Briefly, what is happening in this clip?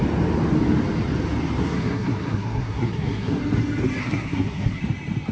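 Sydney suburban double-deck electric train approaching and running past the platform.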